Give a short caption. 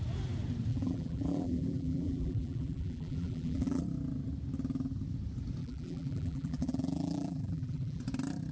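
A dense stream of motorcycles riding past, many engines running at once and revving up and down.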